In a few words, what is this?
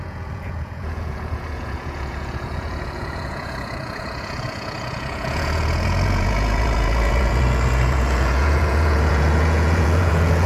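tractor engine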